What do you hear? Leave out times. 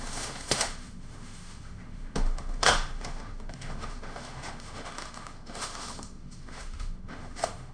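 Hands tearing open an Upper Deck hockey card blaster box and ripping into its packs: irregular tearing of cardboard and wrappers, with crinkling and rustling.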